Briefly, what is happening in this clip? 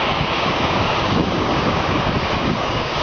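Airbus A320 jet engines at taxi thrust, a steady rushing noise as the airliner rolls past along the taxiway.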